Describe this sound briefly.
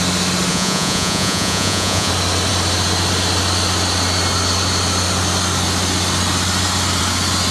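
2000 Ingersoll-Rand HR2 900 CFM / 350 PSI portable air compressor running on a test run: its diesel engine gives a steady low drone over a broad rushing noise of the cooling fan and air.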